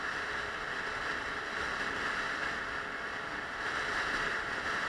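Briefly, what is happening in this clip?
Wind rushing over the microphone of a moving Suzuki Let's 4 scooter, with the hum of its small four-stroke single-cylinder engine underneath.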